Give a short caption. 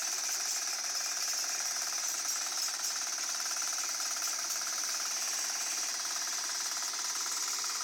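Walk-behind hand tractor's small engine running steadily under load, its cage wheel churning through soil and cut brush. It is loud and even, with no change in speed.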